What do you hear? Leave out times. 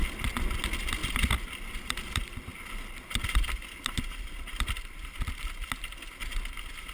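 Downhill mountain bike ridden fast over a rough, leaf-covered dirt trail: a steady rush of tyre and wind noise broken by frequent rattles and knocks as the bike hits bumps and roots.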